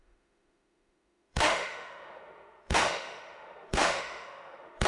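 GSG 1911 .22LR pistol firing four single shots of CCI Mini Mag ammunition, starting about one and a half seconds in and coming roughly a second apart. Each sharp crack is followed by a metallic ring that fades away.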